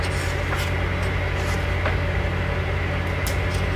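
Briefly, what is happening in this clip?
Pages of a hardcover book being turned and handled by hand.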